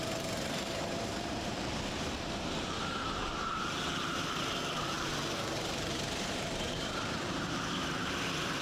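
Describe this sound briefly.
Engines of several racing rental karts running at race speed as they lap past, a continuous mixed drone whose pitch shifts as the karts pass and accelerate out of the corners.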